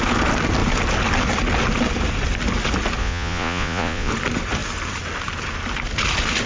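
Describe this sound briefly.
Merida electric mountain bike descending a rough, rocky trail: tyres crunching over dirt, stones and pine needles, with continuous rattling and clattering from the bike.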